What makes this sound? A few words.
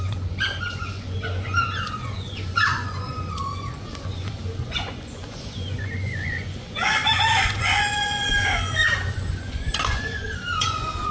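rooster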